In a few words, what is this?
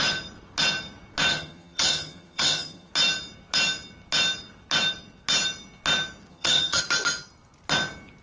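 hammer on anvil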